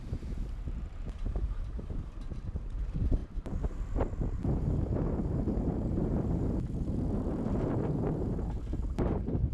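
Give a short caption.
Wind buffeting the microphone with road rumble while riding a Ttareungi public rental bicycle, in several short cuts that change abruptly.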